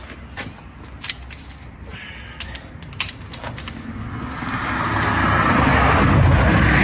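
Light metallic clicks and clinks of a lug wrench being handled at a car's wheel. From about four and a half seconds in, a rushing noise with a low rumble swells up and becomes the loudest sound.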